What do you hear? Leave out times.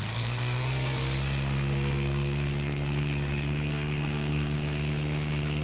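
A Stihl pole saw's small 4-MIX engine is pull-started on full choke and catches almost at once.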